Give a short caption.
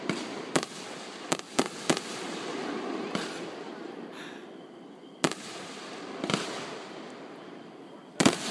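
Aerial fireworks bursting overhead.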